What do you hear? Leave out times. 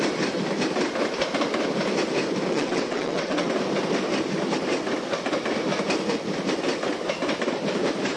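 Electric passenger trains rolling past on electrified track, a steady rumble with the wheels clicking over rail joints in irregular runs.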